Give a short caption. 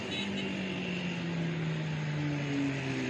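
Road traffic noise: a steady hum of passing vehicles.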